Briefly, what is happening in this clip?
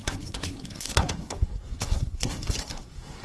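A freshly landed barracuda thrashing on wooden pontoon boards, making irregular knocks and slaps, mixed with footsteps on the boards and clothing and handling rustle as the angler reaches for it.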